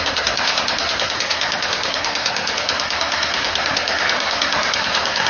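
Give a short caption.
Diesel engine of a small narrow-gauge shunting locotractor running with a fast, even knock as the machine pulls away along the track, growing quieter as it goes.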